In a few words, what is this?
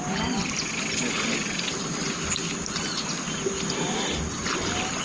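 ambience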